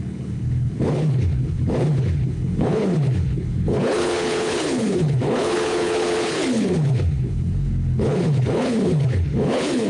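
Suzuki Hayabusa's 1300 cc inline-four revved through aftermarket dual exhausts in a series of sharp throttle blips. The revs fall back toward idle after each, and twice in the middle they are held high for over a second.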